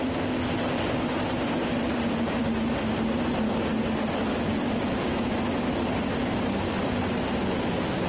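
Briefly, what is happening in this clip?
Montreal metro AZUR rubber-tyred train coming out of the tunnel and running into the station, a loud steady rumble throughout.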